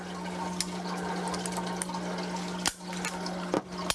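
Water running and splashing steadily through a recirculating deep water culture system over the constant hum of its pump. A few sharp clicks come from the plastic drip-kit tubing and elbow fittings being handled, most of them in the second half.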